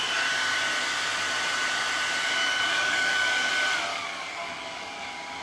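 Remington hair dryer blowing with a steady high whine and rushing air. About four seconds in it is switched off, and the whine falls as the fan motor spins down, with a click near the end.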